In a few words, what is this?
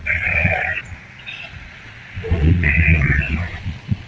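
phone speaker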